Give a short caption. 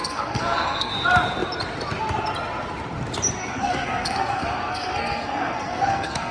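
A basketball game on a hardwood court in a large, echoing gym: a ball being dribbled, shoes squeaking in short high chirps, and players and spectators calling out.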